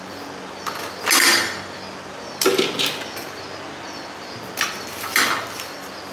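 A metal square and a long straightedge being handled and set down on cardboard sheets: a few short knocks and scrapes, the loudest about a second in.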